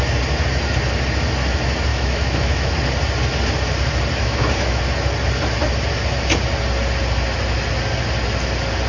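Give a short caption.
School bus engine idling steadily, a low even rumble.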